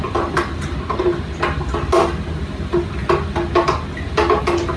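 A spoon clinking against the inside of a glass pitcher while stirring liquid: a run of light, irregular clinks, about two or three a second, with one louder clink about two seconds in.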